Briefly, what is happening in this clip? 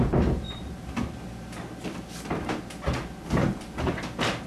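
Cut-nib calligraphy pen scratching on paper in a string of short strokes as Naskh letters are written.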